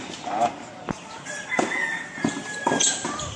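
Tennis ball being struck by rackets and bouncing on a hard court during a doubles rally: several sharp knocks at irregular spacing, the loudest near the end. Players' voices call out between them.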